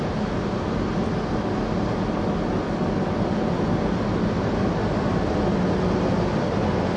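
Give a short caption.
Car cruising at highway speed: steady road and engine noise with a low hum.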